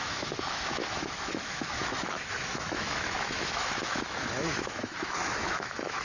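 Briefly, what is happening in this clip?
Footsteps crunching through a thin layer of snow on rough grass while walking with the camera, with a constant rushing noise underneath.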